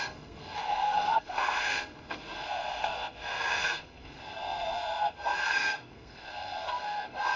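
Capybaras calling: a run of short, wheezy, raspy calls, about one a second, alternating between a lower and a higher pitch.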